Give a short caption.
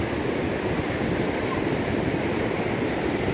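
Steady, even rush of ocean surf, with wind rumbling on the microphone.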